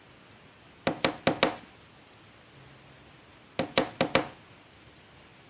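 Two quick runs of four sharp knocks, the second run about two and a half seconds after the first.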